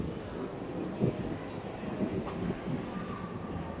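Steady low rumble of a large indoor hall's ambience, with faint crowd voices in the background.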